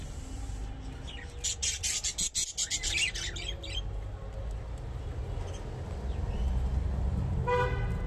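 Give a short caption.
Budgerigars chirping and chattering softly over a steady low hum.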